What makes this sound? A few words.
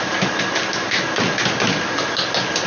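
steel tray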